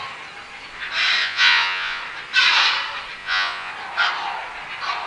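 Heron giving a series of harsh, rasping calls, about one a second.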